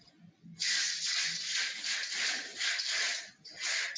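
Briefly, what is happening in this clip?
Curtains being drawn across a window.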